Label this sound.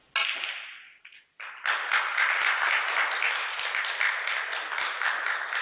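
audience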